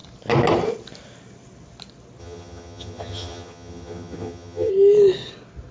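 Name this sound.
soda can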